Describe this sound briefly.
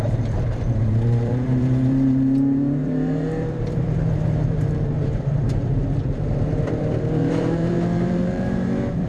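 Citroën Saxo VTS four-cylinder engine heard from inside the cabin, driven hard on a track.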